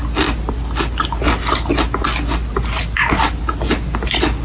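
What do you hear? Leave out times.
Close-up mouth sounds of a person chewing food: faint.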